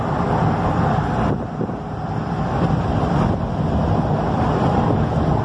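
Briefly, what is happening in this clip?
Steady engine and road noise heard from inside the cab of a truck driving downhill.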